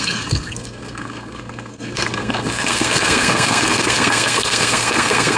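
Tap water running and spattering over blueberries as they are rinsed in their plastic clamshell, with small crackling clicks. It gets louder about two and a half seconds in.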